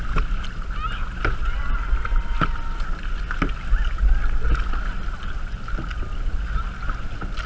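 A kayak being paddled: the paddle strokes in the water, with short clicks or splashes about once a second, over a steady low rumble of wind on the microphone.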